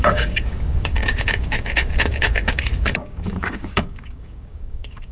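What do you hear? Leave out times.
A hobby knife scraping and shaving the edge of a freshly drilled hole in a plastic gas-can cap, a run of quick scrapes.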